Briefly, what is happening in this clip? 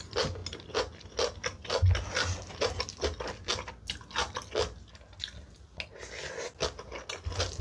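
A spoon and chopsticks scraping and clinking against a plate as spicy rice is mixed and scooped up, in quick repeated strokes, with a few dull thumps now and then.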